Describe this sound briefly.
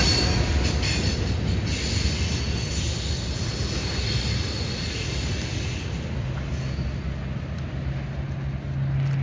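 Freight cars of a Norfolk Southern mixed freight rolling past, steel wheels clattering on the rails with a high wheel squeal.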